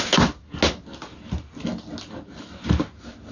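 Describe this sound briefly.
A cardboard box wrapped in packing tape being worked open by hand.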